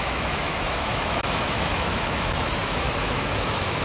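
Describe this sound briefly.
Waterfall in flood after a heavy storm: a loud, steady rush of swollen, muddy water pouring down into a churning torrent.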